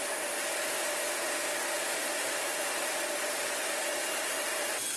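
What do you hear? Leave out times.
Jet engine and airflow noise heard inside the cockpit of a MiG-31BM, with its two turbofans, as a steady loud rush.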